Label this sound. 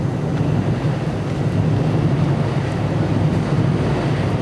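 rumble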